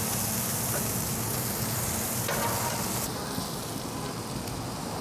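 Smashed beef burger patties sizzling steadily in oil on a cast iron griddle as they are flipped with a metal spatula. About halfway through there is one sharp clink of the spatula on the iron.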